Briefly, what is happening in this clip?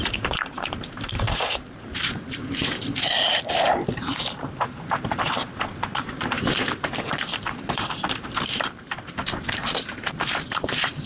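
Close-miked eating sounds: wet chewing and lip smacking on mouthfuls of mutton curry and biryani rice, with a hand squishing and scooping rice and gravy. A dense, irregular run of smacks and clicks.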